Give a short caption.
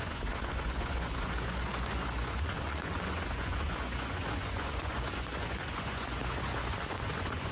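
Heavy rain falling steadily, an even hiss throughout.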